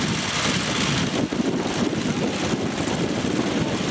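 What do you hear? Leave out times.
Motoculteur (two-wheel walking tractor) engine running steadily under load.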